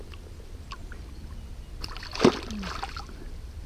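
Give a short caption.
Light clicks as a hooked chub is worked free inside a landing net in the water.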